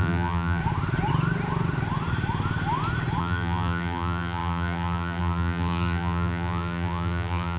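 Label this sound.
siren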